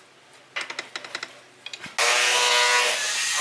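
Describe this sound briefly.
A few light clicks and taps, as of a trowel working clay roof tiles.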